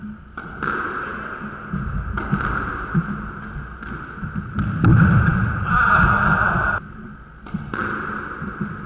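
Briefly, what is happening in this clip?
Squash ball struck by racquets and smacking off the court walls and floor during a rally.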